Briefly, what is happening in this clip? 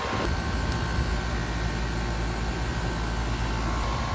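Air-conditioning condensing unit running, a steady fan-and-compressor hum.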